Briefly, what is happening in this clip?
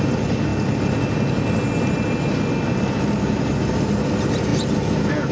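Steady engine and road noise of a vehicle cruising at highway speed, heard from inside the cab, with a faint high whine that drifts slowly in pitch.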